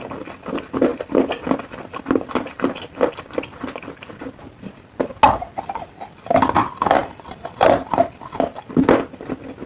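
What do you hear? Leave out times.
Close-miked chewing of baked clay pot pieces.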